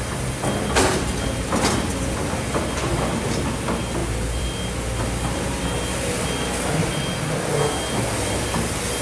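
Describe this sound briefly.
Kobelco hydraulic excavator's diesel engine running under load as it digs. Several loud crunches of rock and sand come as the bucket scoops and drops its load, over a steady high beep-beep of a reversing alarm.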